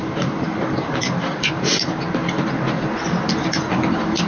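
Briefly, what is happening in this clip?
Eating sounds: a metal spoon clinks and scrapes irregularly in a glass cup of creamy fruit salad, with mouth clicks from chewing. A faint steady hum runs underneath.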